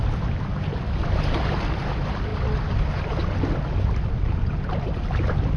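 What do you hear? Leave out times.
Small sea waves washing and lapping over shoreline rocks, with scattered little splashes and trickles. Under them runs a steady low rumble of wind on the microphone.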